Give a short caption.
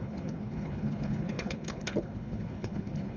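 Hand ratchet and socket working on the A/C compressor's mounting bolts.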